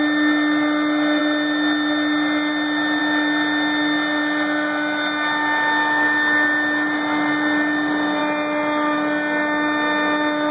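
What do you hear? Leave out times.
High-speed milling spindle on a KUKA six-axis robot arm running with a steady whine while its bit cuts MDF, the noise of the cut mixed in throughout.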